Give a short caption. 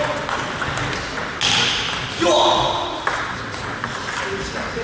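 Table tennis ball clicking off rubber bats and bouncing on the table in rallies, with voices around the hall.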